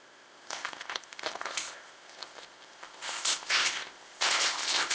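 Plastic zip-lock packets of soft-plastic fishing lures crinkling as they are handled: scattered crackles and clicks at first, then a dense stretch of crinkling near the end.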